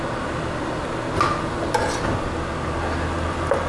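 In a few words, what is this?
dishes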